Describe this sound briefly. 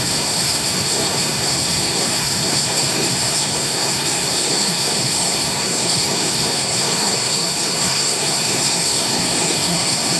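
Small electric feed pellet mill running steadily while mash is fed in and pressed into pellets. It makes a constant mechanical hum with a steady high-pitched whine over it.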